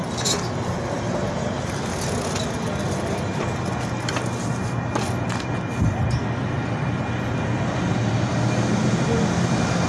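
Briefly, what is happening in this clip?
Steady city street traffic noise from passing cars, with a few brief knocks.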